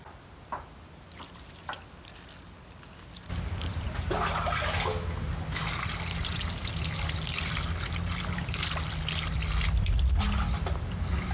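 Water poured from a plastic dipper splashing and trickling over fresh mushrooms in a woven bamboo basket as they are rinsed, starting about three and a half seconds in after a few faint clicks.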